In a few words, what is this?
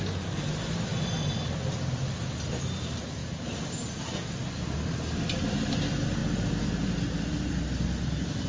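vehicle horn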